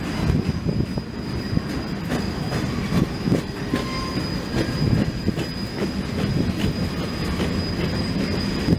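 Covered hopper cars of a CN freight train rolling past: a steady low rumble with frequent wheel clacks over rail joints and a thin, steady high-pitched wheel squeal.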